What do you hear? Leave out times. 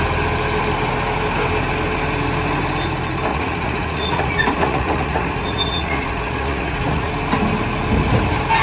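Iveco ACCO side-loader garbage truck running as it pulls up to the kerbside bins, with a few short air-brake hisses.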